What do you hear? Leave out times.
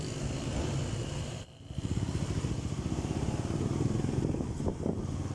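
Motorcycle engine running steadily as the bike rides along the street.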